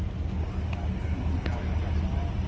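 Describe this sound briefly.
Steady low drone of an idling vehicle engine.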